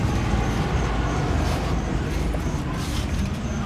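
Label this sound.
vehicle engine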